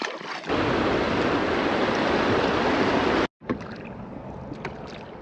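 Rushing river water around an inflatable raft in a riffle: a loud, even rush that cuts off abruptly about three and a half seconds in, then continues more quietly.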